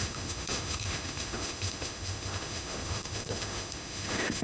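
A few sparse, sharp clicks and taps of small steel parts and a screwdriver being handled on a workbench during revolver disassembly, the loudest about two-thirds of a second in. A short, louder bit of voice comes just before the end.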